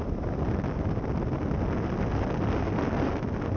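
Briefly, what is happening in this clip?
Heavy wind rush on the microphone over a Yamaha XT-225's single-cylinder four-stroke engine, the motorcycle cruising steadily at road speed.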